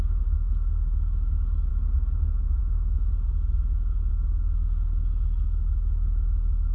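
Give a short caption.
Jeep Wrangler engine running steadily at low revs, heard as a loud low rumble through an outside-mounted camera.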